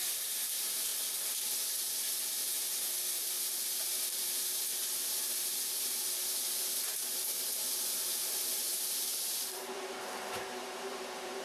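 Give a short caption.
Delta 50-850 1.5 HP dust collector running with a steady hum while its hose sucks wood shavings out of a bin, a continuous rushing hiss of air and chips through the hose.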